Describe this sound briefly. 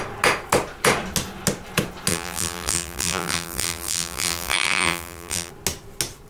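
Blacksmith's hand hammer striking hot steel on an anvil.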